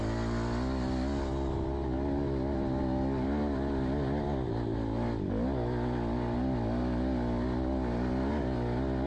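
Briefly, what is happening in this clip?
Kawasaki 110 dirt bike's single-cylinder four-stroke engine pulling hard up a steep dirt hill, its note rising and falling with the throttle.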